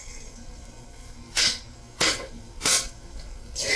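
Three sharp hand strikes, about two-thirds of a second apart, from a man slapping or clapping while he laughs, with faint breathy laughter and a steady low hum underneath.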